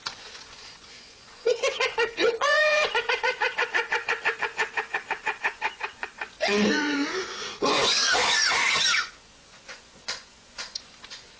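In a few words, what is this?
laughter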